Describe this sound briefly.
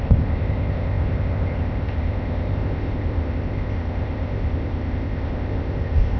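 Diesel commuter locomotive idling steadily, a deep low hum.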